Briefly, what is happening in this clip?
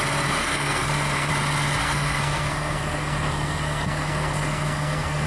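Heavy vehicle engine running steadily at one pitch while a six-wheel-drive army truck stuck in snow is hauled out by cable.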